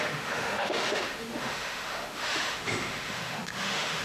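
A man's heavy breathing under exertion, several breaths in and out, during dumbbell pullover reps, with a few faint clicks.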